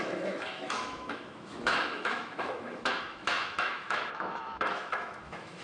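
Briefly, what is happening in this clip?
Broom handle knocking and clattering on a ceramic tile floor as a small dog bites and tugs at the broom.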